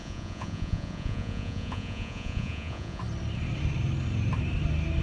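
Hot air rework station blowing steadily, with a low rumble, while a small chip is worked loose from a laptop motherboard. It grows a little louder about three and a half seconds in, and faint short clicks come every half second or so.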